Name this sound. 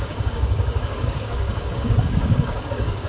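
tractor engine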